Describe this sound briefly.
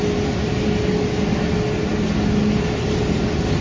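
Steady low drone of a large container ship's machinery with a constant hum on top, unchanging in level.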